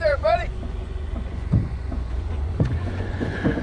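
A motor vehicle's engine running with a steady low rumble, fading out near the end. A few syllables of a voice are heard in the first second.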